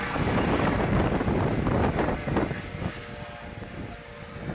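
Air ambulance helicopter flying away after takeoff: rotor and turbine noise with rapid blade chop, loud at first and fading over the last two seconds as it draws away.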